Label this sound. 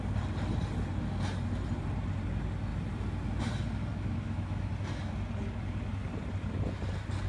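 dump truck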